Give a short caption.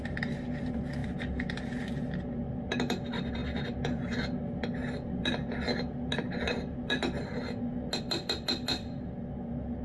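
Metal spoon scraping and clinking against a tin can of wet cat food and the cat's dish. The clicks are scattered.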